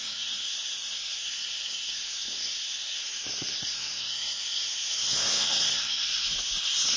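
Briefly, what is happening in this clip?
Air-driven dental handpiece with a small round burr running, a steady high hiss as decay is cleaned out of a tooth.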